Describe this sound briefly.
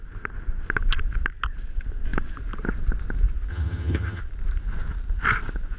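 Riding a ski slope: snow hissing and scraping under the camera-wearer's board or skis, with wind rumbling on the microphone and scattered sharp clicks and knocks.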